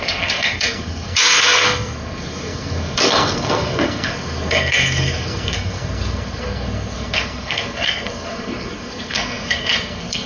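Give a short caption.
Tools and metal parts being handled and set down on a steel workbench: scattered knocks and clatters.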